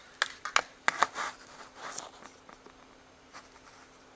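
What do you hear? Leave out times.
Handling noise of a camera being moved and set down.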